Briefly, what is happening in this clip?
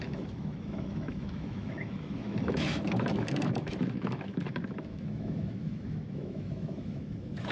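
Sound on the water around a small aluminium boat: wind on the microphone and water noise.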